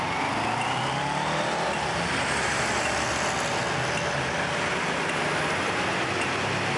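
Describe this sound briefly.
Road traffic at a junction: a steady wash of car engines and tyre noise.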